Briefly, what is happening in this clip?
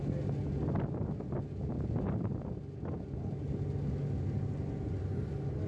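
Ferry engine running steadily as a low, even hum, under the rushing of the wake and wind.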